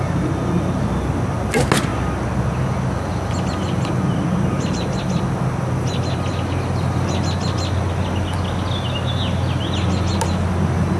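An arrow striking a linothorax cuirass of laminated flax linen, glue and leather: two sharp cracks close together about one and a half seconds in, the second louder. Faint bird chirps follow.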